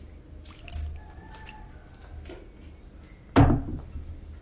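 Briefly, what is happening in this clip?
Curry gravy poured from a glass bowl onto a plate of rice.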